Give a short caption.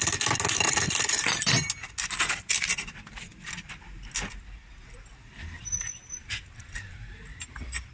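An angle grinder with a cutting disc slices through a coil of steel wire wound on a rod.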